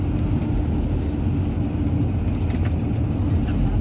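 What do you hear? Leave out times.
Steady low rumble of a long-distance coach's engine and tyres on the road, heard from inside the cabin, with a faint steady hum and a couple of faint ticks.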